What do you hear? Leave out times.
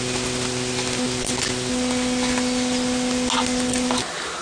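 A few faint sharp clicks and taps of a screwdriver and fingers working among the wiring and carbon brush holders inside the opened plastic housing of an old Bosch mains hammer drill.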